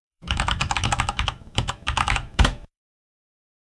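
Typing on a computer keyboard: a quick run of keystrokes lasting about two and a half seconds, entering a word into a search box, then stopping abruptly.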